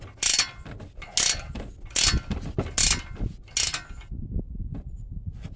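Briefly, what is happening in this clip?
Hand tools working on a stubborn locking axle nut.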